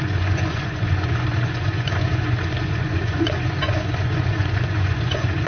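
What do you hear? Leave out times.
A wooden spoon scraping cooked minced pork out of a pan into a ceramic baking dish, with several sharp knocks of the spoon against the pan.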